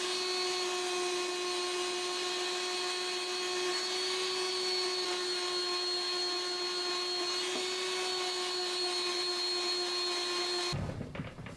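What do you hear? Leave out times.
Random orbital sander running with a steady hum, sanding the dark stain off a turned wooden table leg.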